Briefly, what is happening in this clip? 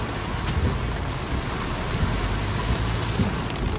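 Heavy rain pelting a car's roof and windshield, heard from inside the cabin: a dense, steady patter with a deep drumming underneath and scattered sharper drop hits on the glass.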